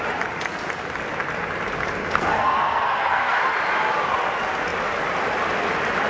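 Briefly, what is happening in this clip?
Kendo fencers' long, wavering kiai shouts over the steady din of a crowded gymnasium, with a few sharp clacks of bamboo shinai.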